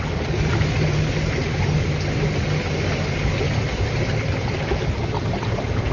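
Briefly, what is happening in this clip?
Steady running-water noise with a low, unchanging hum underneath.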